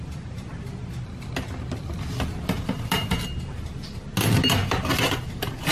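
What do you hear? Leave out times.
Clinking and clattering of metal bakeware and utensils.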